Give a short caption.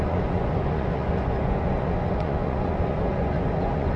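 Stationary EMD F-unit diesel locomotives idling with a steady, even rumble.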